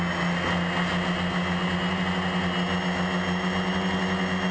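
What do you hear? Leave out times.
Rotor Concept HPQ1 quadcopter's electric motors and propellers in steady flight, heard close up from the craft's own onboard camera: a continuous hum with several high whining tones above it.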